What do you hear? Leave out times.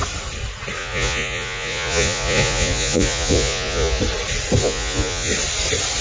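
Food sizzling steadily in a hot steel wok over a wood fire.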